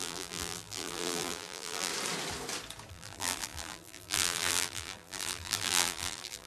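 Packaging rustling and crinkling irregularly as statue parts are handled and unwrapped.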